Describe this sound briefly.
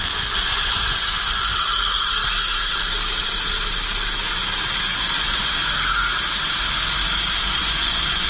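Kart engine running at speed on track, heard from a helmet chin-mounted camera, with a steady low rumble of wind buffeting the microphone.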